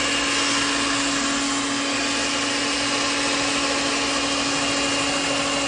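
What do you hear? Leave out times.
Handheld electric mixer with a whisk beater running steadily in a pot of gravy, a constant motor hum.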